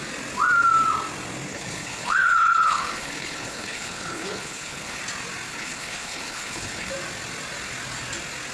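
A person whistling two short notes about a second and a half apart, each sliding quickly up, held briefly, then dipping slightly, over a steady low background hum.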